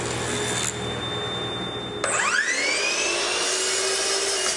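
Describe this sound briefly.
Table saw running as a slab is pushed through on a crosscut sled.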